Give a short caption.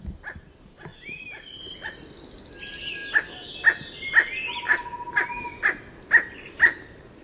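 Emerald toucanet calling.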